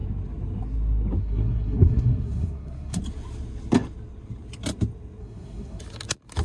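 Car cabin as the car comes to a stop: the low engine and road rumble fades out about two seconds in, followed by scattered sharp clicks and knocks inside the cabin.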